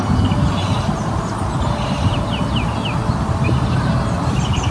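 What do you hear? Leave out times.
Small birds chirping and twittering at intervals over a steady low rumble.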